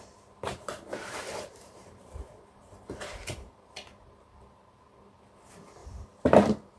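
Handling noises in a small room: scattered short knocks and brief rustles, the loudest a single thump near the end.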